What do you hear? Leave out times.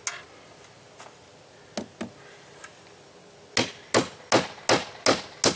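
Claw hammer nailing an oak pallet-wood trim board: a few light taps to start.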